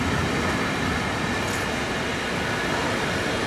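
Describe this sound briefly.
An electric-hauled freight train passing.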